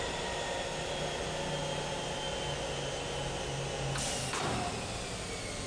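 Visual Packaging USA film sealing machine running with a steady hum and a faint, slowly falling whine. About four seconds in, a short hiss ends in a clunk.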